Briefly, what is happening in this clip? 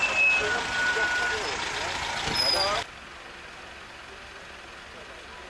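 Car horns honking repeatedly from a slow convoy of cars in celebration, several horns of different pitch overlapping in short rhythmic blasts.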